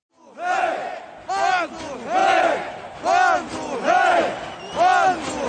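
A crowd of protesters chanting in unison, starting about half a second in: a rhythmic shout repeated roughly once a second, each one rising and falling in pitch.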